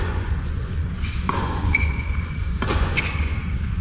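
Tennis rally: racquets striking the ball and the ball bouncing on the hard court, three sharp pops that ring briefly in the arena.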